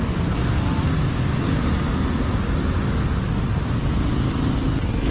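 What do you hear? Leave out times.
Victory MRX 150 motorcycle's single-cylinder engine idling steadily, mixed with the rumble of surrounding city traffic.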